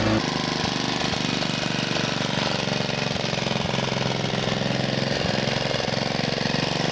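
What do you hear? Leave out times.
Petrol engine of a Honda-powered Shanks roller lawn mower running steadily while cutting grass.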